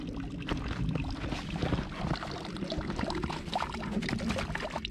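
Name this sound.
water spout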